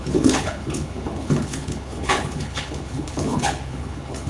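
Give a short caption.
Two small dogs play-fighting: scuffling and knocking of paws on a hard floor, with short dog whimpers and yips at irregular moments.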